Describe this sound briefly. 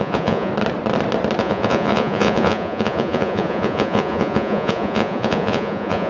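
Daytime aerial fireworks crackling and popping in a dense, rapid barrage.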